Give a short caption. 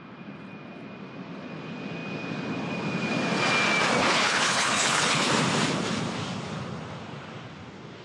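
Embraer KC-390's two IAE V2500 turbofan engines in a passing flypast.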